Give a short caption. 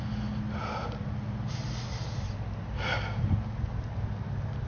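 A person breathing hard while walking, catching their breath after a running interval.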